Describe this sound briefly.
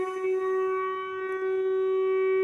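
Siren sounded through a Toshiba public address amplifier.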